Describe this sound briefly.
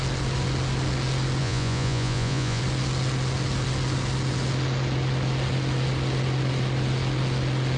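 Steady, even hum of a camera drone's propellers hovering and flying, holding one low pitch throughout with no change in speed.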